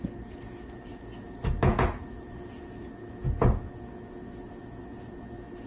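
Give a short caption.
Short clusters of knocks from a utensil striking a mixing bowl as banana bread batter is stirred and scraped, ending in a quick run of about six taps.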